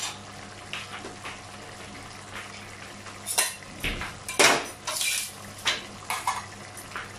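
Metal utensil clinking, knocking and scraping against an aluminium pressure cooker pot as boiled potatoes are mashed in it, in scattered irregular strokes over a faint steady hum.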